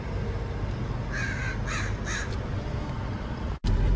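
A crow cawing three times in quick succession over a steady low rumble of traffic. Near the end the sound cuts out for an instant, and the rumble comes back louder.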